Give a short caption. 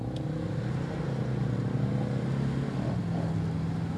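Mud-racing vehicle's engine revving hard.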